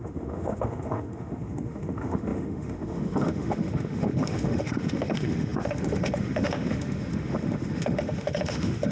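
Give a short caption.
Gravel bike rolling fast over a dirt road: tyres crunching on loose gravel and the bike rattling over bumps.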